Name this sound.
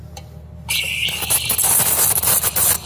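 coffee grinder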